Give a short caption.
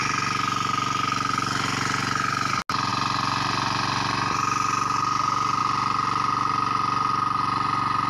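Hand tractor (kuliglig) engine running steadily under load as its cage wheels churn through rice-paddy mud, with a constant drone and a strong steady whine.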